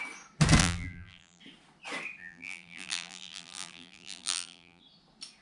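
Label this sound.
power drill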